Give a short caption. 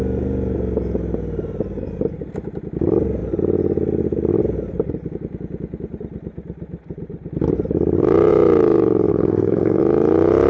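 Triumph Thruxton RS 1200 cc parallel-twin engine through a Weslake exhaust, heard while riding.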